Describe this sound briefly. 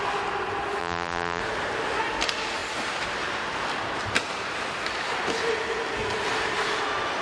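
Live ice hockey play: sharp clacks and knocks of sticks on the puck and of the puck against the boards, scattered irregularly.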